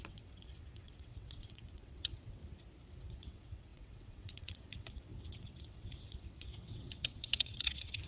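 Small fire crackling as it burns a model train coal car, with a faint low rumble underneath. The crackles are sparse at first and grow thicker and louder over the last few seconds as the flames spread.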